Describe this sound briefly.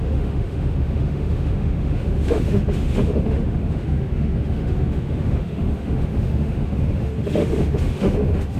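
Steady low rumble of a vehicle driving on a snowy road in strong wind, with wind buffeting the microphone.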